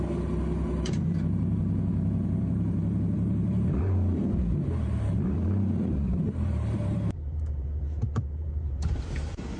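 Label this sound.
car engine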